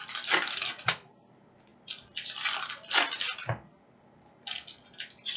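Foil trading-card pack wrappers crinkling and tearing as packs of Upper Deck hockey cards are ripped open by hand, in three bursts with short quiet gaps between.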